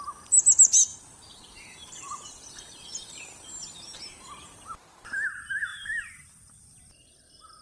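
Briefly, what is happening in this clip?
Wild songbirds chirping and singing: short chirps and quick falling whistles over a steady high hiss.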